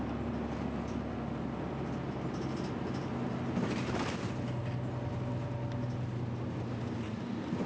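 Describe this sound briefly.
Bus engine and road noise heard from inside the passenger cabin of a moving bus: a steady low engine hum under a rushing tyre-and-road noise.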